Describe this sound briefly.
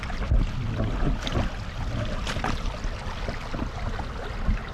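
Shallow stream water running and splashing around a person wading, with scattered knocks.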